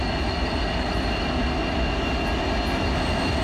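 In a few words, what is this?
freight train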